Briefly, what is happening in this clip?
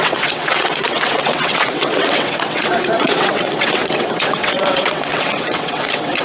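Footsteps and the rattle and knock of carried kit as a file of soldiers moves quickly on foot over dirt, the camera jostled among them.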